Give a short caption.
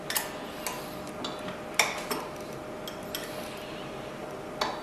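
Hex key clicking and clinking against the steel frame of a manual single-punch tablet press while the screw on its tablet-thickness adjustment is loosened: a few scattered, separate metallic clicks over a faint steady hum.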